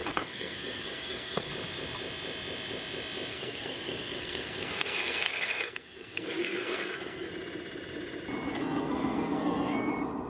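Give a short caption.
A scale RC dump truck runs with a steady engine-like drone.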